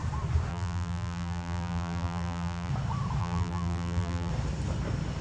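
Outdoor ambience with a steady low rumble of wind on the microphone; a bird gives a short warbling call twice, just after the start and about three and a half seconds in.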